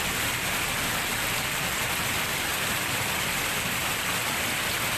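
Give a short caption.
Steady rain falling, an even unbroken hiss with no single drops or other sounds standing out.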